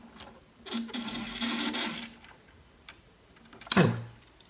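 LEGO ATV's small plastic wheels rolling, with the towed hard-plastic boulder and chain rattling and scraping across a tabletop, for about a second and a half. A short sound follows about four seconds in.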